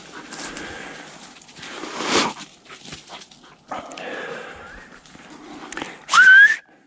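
Footsteps and brushing through dry leaf litter and twiggy undergrowth, with a louder swish of branches about two seconds in. Near the end comes a short, loud, rising whine from a hunting dog.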